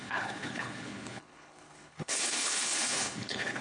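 Air-fed gravity-cup spray gun triggered briefly: a hiss of air and paint about a second long, starting a little past two seconds in, as the gun is tested and set up before painting. A faint click comes about a third of a second in.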